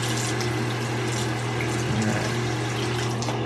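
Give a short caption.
Steady low hum with a hiss like running tap water over it.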